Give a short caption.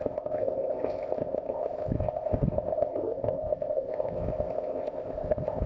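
Sound picked up underwater: a steady droning hum that holds one pitch throughout, over irregular low rushing and sloshing of water as the swimmer moves.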